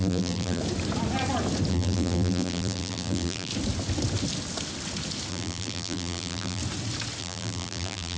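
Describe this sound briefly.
Thunderstorm.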